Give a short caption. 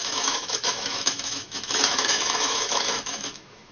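Hand-crank coffee grinder grinding coffee beans.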